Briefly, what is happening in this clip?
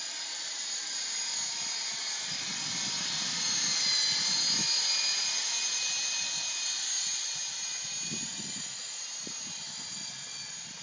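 Syma S33 radio-controlled coaxial helicopter in flight.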